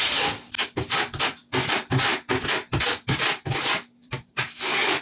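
Wide steel drywall taping knife scraping across joint compound on a wall patch in quick repeated strokes, about three a second.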